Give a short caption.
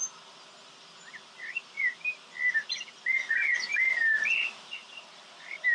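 A songbird singing outdoors.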